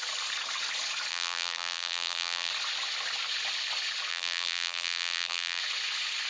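Marinated pork belly strips sizzling in hot oil in a wok: a steady frying hiss with small crackles.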